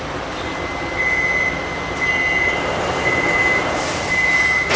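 Metro train door-closing warning beeps, a steady high tone sounding about once a second, as the car doors slide shut, over the steady hum of the train. A sharp knock near the end.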